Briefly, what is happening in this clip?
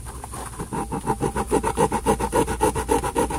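A saw blade rasping back and forth across the rim of an old plastic bucket, cutting through it in rapid, even strokes.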